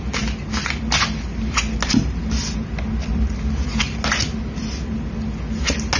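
A deck of tarot cards being shuffled and handled by hand: a run of short, irregular crisp flicks, several a second, over a low steady hum.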